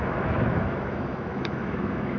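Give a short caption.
Twin turboprop engines of a Grumman S-2T Tracker air tanker.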